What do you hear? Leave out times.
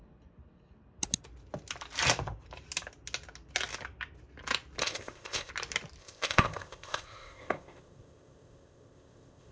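Crinkly plastic food packaging being handled and torn open, a run of sharp crackles.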